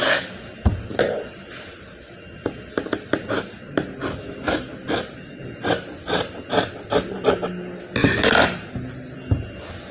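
Fabric shears snipping through folded wax-print fabric in a run of short, crisp cuts, with a louder knock and rustle about eight and a half seconds in.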